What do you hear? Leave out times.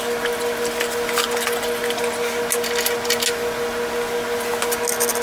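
Palette knife working thick oil paint on canvas: scattered short scrapes and light clicks.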